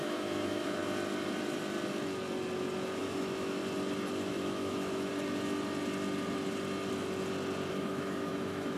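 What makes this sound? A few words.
boat engine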